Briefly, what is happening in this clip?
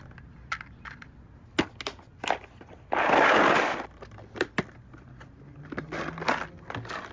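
Small brass refrigerant caps and fittings clinking and rattling against each other in a plastic parts organizer as they are picked through by hand. Scattered clicks.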